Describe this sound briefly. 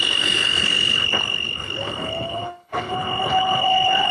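Insects trilling in one steady high note.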